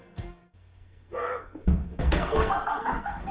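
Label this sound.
laughter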